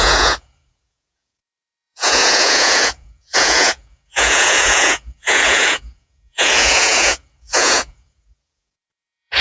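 Hand sprayer misting insecticide onto bonsai foliage in about eight short spray bursts, each under a second, with brief pauses between, including a longer pause about half a second in and another near the end.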